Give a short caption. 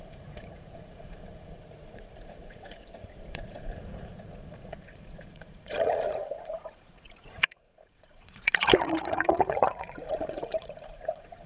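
Muffled underwater sound from a submerged camera: a steady murky rush of water with swells of gurgling and a few sharp knocks.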